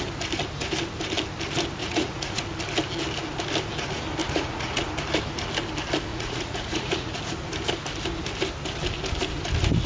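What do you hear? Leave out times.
Small brushless-motor quadruped robot (mjbots quad A1) walking: rapid, irregular clicking and tapping from its feet and legs over a steady hum from its motors, with a few dull low thumps.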